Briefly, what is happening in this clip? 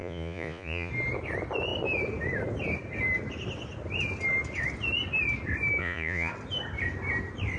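Birds chirping: a run of many short, quick chirps that dart up and down in pitch.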